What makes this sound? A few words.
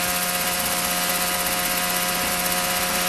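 helicopter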